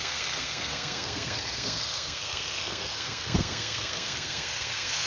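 Shrimp, chicken, beef and vegetables sizzling in oil on a disco frying pan, a steady hiss. A single short thump about three and a half seconds in.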